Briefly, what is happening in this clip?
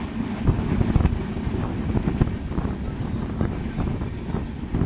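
Padma Express passenger train running at speed, heard from a carriage window: a steady low rumble with irregular clacks from the wheels on the rails. Wind buffets the microphone.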